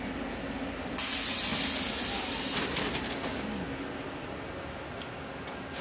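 Bus's pneumatic doors opening with a loud hiss of released compressed air starting about half a second in and dying away over a couple of seconds, over the low hum of the bus.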